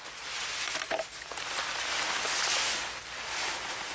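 Wind blowing in a steady rush that swells and eases, with a few faint clicks about half a second in.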